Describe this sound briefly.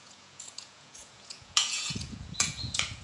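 Metal fork and spoon clinking and scraping on a ceramic plate.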